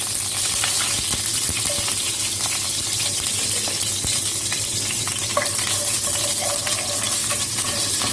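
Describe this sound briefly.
Sliced garlic sizzling steadily in hot oil in a pot.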